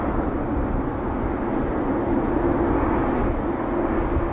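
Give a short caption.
Boeing 787-8 jet engines running at low taxi thrust: a steady, even drone with a held mid-pitched hum as the airliner taxis toward the runway.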